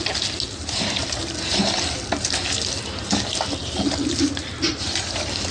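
A bare hand squishing and turning raw beef marinade (meat, sliced onions, herbs and spice paste) in a pressure cooker pot: irregular wet squelching with small scattered clicks.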